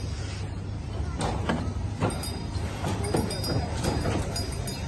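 Men's voices calling out, with a few sharp knocks, over a steady low rumble, as cattle are led off a truck.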